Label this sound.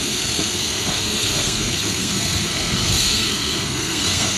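steam train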